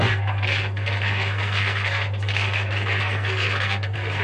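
Rented electric concrete mixer running, its motor humming steadily under a scraping, rattling noise from the turning drum, which has some play in it. The sound starts abruptly just after the beginning.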